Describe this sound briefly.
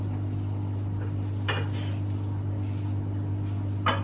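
A steady low mechanical hum.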